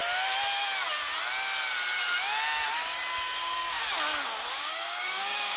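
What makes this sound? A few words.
chainsaw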